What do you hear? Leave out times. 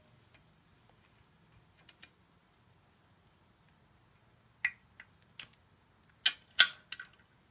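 Scattered sharp metallic clicks from a hand ratchet and socket running down the oil pan bolts on a 42RE automatic transmission, coming in small clusters with gaps between them. A faint low hum runs underneath.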